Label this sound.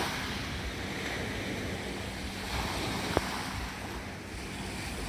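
sea waves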